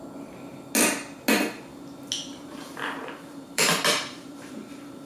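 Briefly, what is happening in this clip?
Sharp clinks and knocks of a metal spoon and other kitchen items being handled on a wooden counter.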